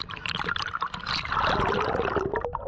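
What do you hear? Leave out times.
Water moving and bubbling around the camera's microphone, as when a camera is in or under river water.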